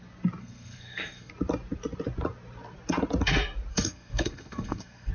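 Typing on a computer keyboard: irregular runs of quick key clicks, thickest in the second half.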